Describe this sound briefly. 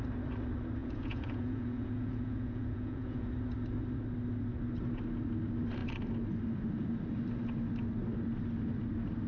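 A car driving at city speed: a steady engine drone with road noise.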